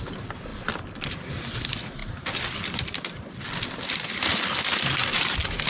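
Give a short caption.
Plastic bread bag and food packaging crinkling as they are handled.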